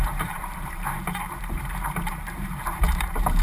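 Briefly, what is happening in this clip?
Outrigger canoe under way with the crew paddling: repeated splashes of paddle blades catching the water and water rushing along the hull, over a steady low rumble of wind on the microphone.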